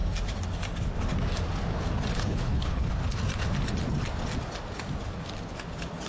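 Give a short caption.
Knife scraping the scales off a tilapia on a rock.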